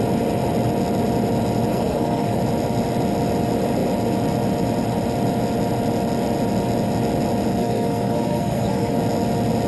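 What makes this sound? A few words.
van engine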